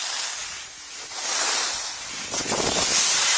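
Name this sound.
skis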